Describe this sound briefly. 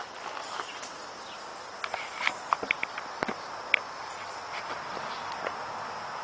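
Footsteps and handling noise in forest leaf litter.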